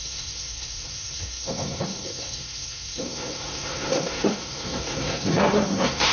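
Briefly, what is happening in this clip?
Hamburgers sizzling steadily in a frying skillet.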